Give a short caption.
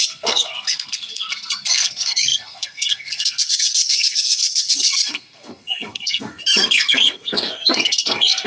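Budgerigars chattering and warbling: a dense run of quick chirps, squawks and clicks.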